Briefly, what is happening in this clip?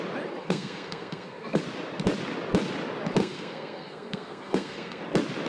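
Fireworks going off.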